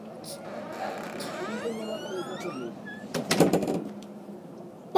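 A front door's handle and latch rattled, a short clatter about two-thirds of the way in, followed by a child's brief wordless vocal sounds.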